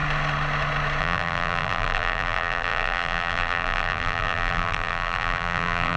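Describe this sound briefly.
BMW S1000RR inline-four sportbike engine running at moderate revs, with a loud rush of wind over the bike. The engine note eases down and back up a few times.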